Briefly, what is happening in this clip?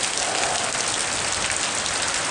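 Steady pouring rain, with the ticks of single drops landing close by.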